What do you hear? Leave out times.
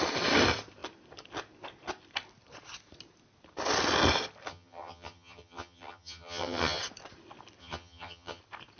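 Close-miked eating of spicy seafood jjamppong ramen.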